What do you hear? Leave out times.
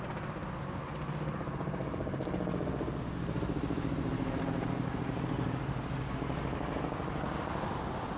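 Road traffic: a steady wash of passing cars.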